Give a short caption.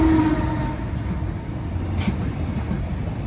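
A container freight train passing through at speed.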